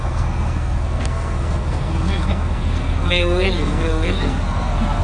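Steady low rumble of a running motor. A high-pitched voice speaks briefly around the middle.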